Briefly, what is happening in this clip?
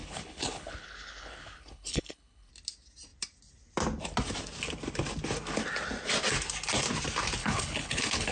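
Packaging being cut and torn open by hand, with rustling, crinkling and sharp clicks.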